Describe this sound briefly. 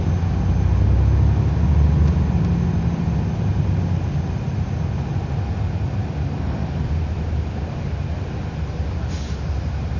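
Cummins ISL9 inline-six diesel and ZF Ecolife automatic drivetrain of a NABI 40-ft transit bus, heard from on board while the bus is under way: a steady low rumble whose level swells and eases as the engine pulls.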